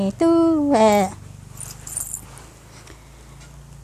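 A woman singing unaccompanied in Hmong, holding stepped notes and ending the phrase with a downward slide about a second in, followed by a pause with faint background sounds.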